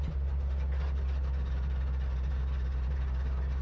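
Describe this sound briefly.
Old side-loader log truck's engine idling with a steady low rumble.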